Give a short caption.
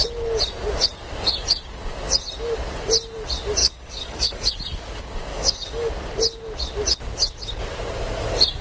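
Birdsong: rapid high chirps throughout.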